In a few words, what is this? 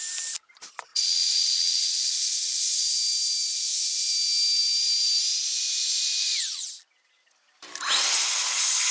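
router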